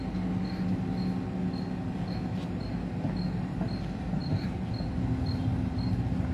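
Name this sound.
ambience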